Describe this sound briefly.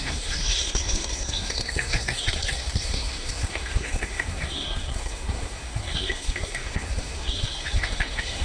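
Songbirds singing, the same short phrase over and over.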